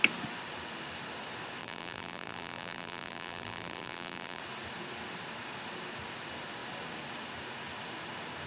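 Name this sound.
keyboard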